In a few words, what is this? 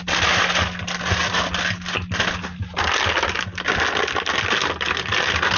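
plastic packaging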